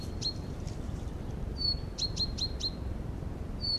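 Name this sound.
bird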